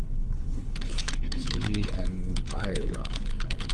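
Computer keyboard typing: a quick run of keystrokes entering a web search.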